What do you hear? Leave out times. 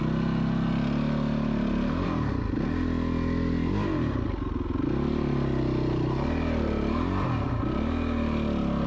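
Yamaha WR450F's single-cylinder four-stroke engine running at a low, fairly steady speed.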